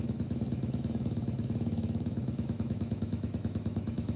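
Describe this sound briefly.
Tuned Yamaha Aerox scooter's single-cylinder four-stroke engine idling steadily through an aftermarket exhaust while warming up.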